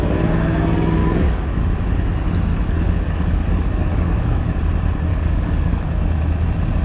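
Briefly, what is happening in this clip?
Sport motorcycle engine pulling away and accelerating.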